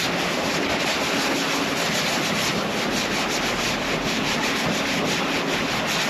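Fishing reel being cranked during a retrieve: a faint, even rasping made of quick, regular ticks.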